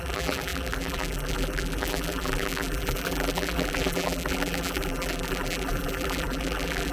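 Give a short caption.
Steady hiss of water, from rain or from rain-swollen running water.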